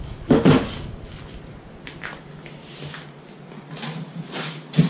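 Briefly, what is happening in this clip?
Cardboard box scraping and rustling as a new push lawnmower is lifted out and set down on a concrete floor, with plastic wrap crinkling and several knocks and thumps of its handles and body.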